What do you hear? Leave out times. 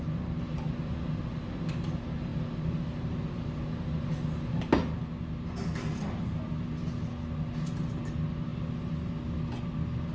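Steady mechanical hum with a constant low tone.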